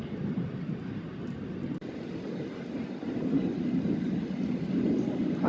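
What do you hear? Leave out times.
Heavy rain pouring down steadily.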